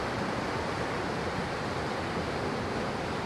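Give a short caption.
Ocean surf breaking and washing up the shore as a steady, even rush.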